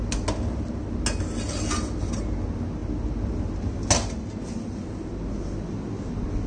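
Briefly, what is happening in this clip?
Kitchen clatter of metal trays and utensils: scattered sharp clinks and knocks over a steady low hum.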